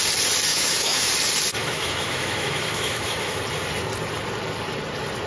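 Food sizzling in a pan: a loud steady hiss drops suddenly about one and a half seconds in to a quieter sizzle with faint crackles.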